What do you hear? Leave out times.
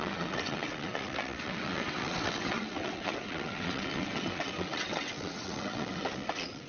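Preserved green passenger coaches of a six-coach steam-hauled train rolling past close by, their wheels clicking over the rail joints.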